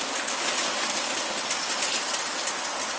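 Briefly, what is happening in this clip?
Wheels of OO gauge model coal wagons and locomotive clicking over the rail joints as the train runs, faint, over a steady hiss.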